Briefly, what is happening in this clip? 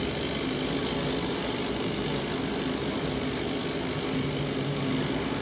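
Laser cutting machine running as its head cuts a stencil outline: a steady machine whir with low hums, some of which shift in pitch as the head moves.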